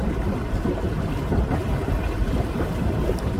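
Steady wind buffeting the microphone, a low rumble over the rush of water from a boat under way on the river.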